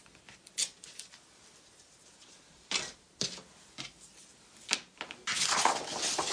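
A few separate light taps and clicks of hands handling paper and craft items on a cutting mat, then paper rustling and sliding from about five and a half seconds in as a large book page is lifted and moved.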